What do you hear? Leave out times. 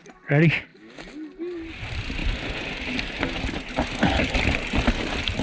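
Mountain bike rolling fast down a dry, loose dirt trail: a steady rush of tyre and ride noise with a few sharp knocks as the bike hits bumps.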